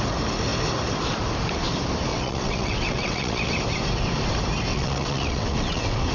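A bird gives a quick run of high chirps about two and a half seconds in, with a short sweeping note near the end, over a faint low rumble.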